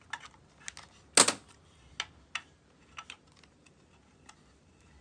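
Scattered light clicks and taps from handling the Proxxon TA 300 angle stop, an aluminium bracket with a plastic protractor guide. The loudest is a sharp tap about one and a half seconds in.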